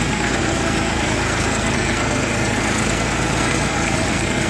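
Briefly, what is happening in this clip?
Tractor diesel engine running steadily at a constant speed, heard close up.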